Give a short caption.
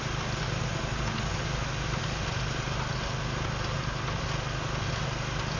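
Small gas engine of an airless line-striping paint sprayer running steadily, with the even hiss of paint spraying from the hand gun.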